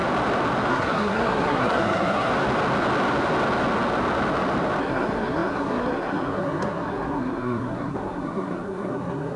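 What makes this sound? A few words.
car engine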